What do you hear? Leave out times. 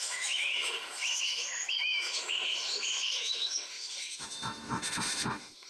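Common kingfisher's shrill, high-pitched whistled calls in short bursts.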